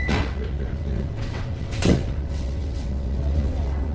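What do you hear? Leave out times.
Interior of a Vienna U-Bahn Type V metro car at a station.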